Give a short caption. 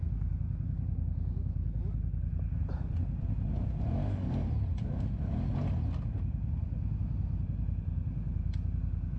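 ATV engine running steadily at low speed.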